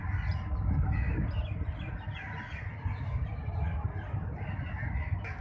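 Scattered bird chirps over a steady low rumble of outdoor background noise.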